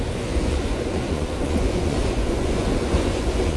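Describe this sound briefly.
New York City subway train running, heard from inside the car: a loud, steady, deep noise of the car moving along the track.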